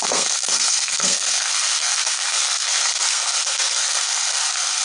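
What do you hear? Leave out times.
Mustard seeds crackling and popping one by one in hot oil in a wok.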